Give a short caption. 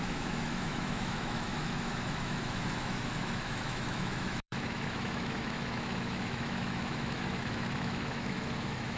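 Steady hum and rushing noise of a Roastinstep seaweed drying and sterilization line running, with a spiral conveyor among the machinery.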